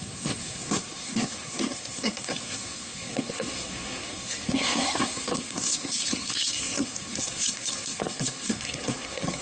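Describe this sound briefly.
Fish frying in hot oil in a pan, the oil crackling and spitting in irregular sharp pops.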